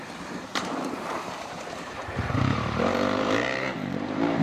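Dirt bike engine revving hard as the bike climbs a steep dirt hill. About two seconds in, the engine comes in loud, its pitch rising, dipping briefly and rising again.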